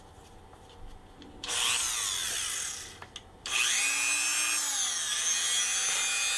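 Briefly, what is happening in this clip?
Handheld rotary tool with a cut-off wheel cutting through a wire test antenna.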